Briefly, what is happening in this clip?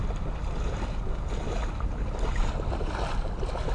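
Steady wind rumble on the microphone, with light sloshing of shallow water as a hand reaches down into it.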